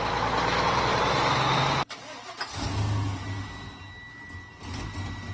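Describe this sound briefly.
Truck horns honking at a roadside.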